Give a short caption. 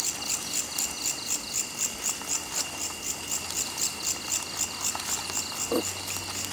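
Night insects calling: a steady high trill under a regular, rapidly repeating chirp, typical of crickets. A few sharp clicks and soft thumps break in.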